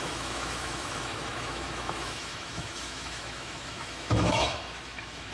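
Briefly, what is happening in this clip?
Chicken wings deep-frying in a pot of hot oil, a steady bubbling sizzle.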